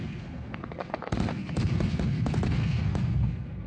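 Aerial fireworks shells bursting in a rapid barrage of booms and sharp crackling reports. The barrage dies down about three and a half seconds in.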